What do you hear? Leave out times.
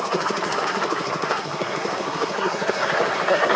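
Diesel engine of a small portable cement mixer running steadily with a rapid knocking clatter, its drum turning a load of cement, broken stone and sand.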